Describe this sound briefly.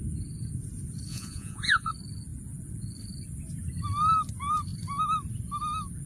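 Baby monkey crying.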